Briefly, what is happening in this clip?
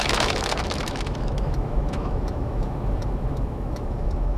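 Rain hitting the roof and windshield of a car driving on a highway, over steady engine and tyre noise.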